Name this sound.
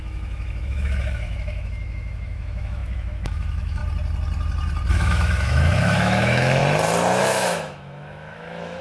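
car engine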